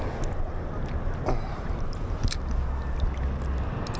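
Wind buffeting the microphone over shallow sea water sloshing, with a few sharp clicks, the last near the end.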